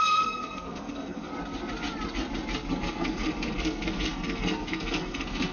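Machinery running with a fast, even clatter over a low rumble, after a brief high tone in the first half-second.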